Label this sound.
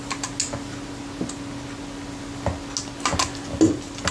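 camera parts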